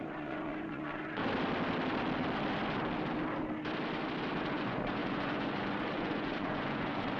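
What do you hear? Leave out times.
Fighter plane engine running with a steady hum under dense, rattling machine-gun fire, as in a strafing run.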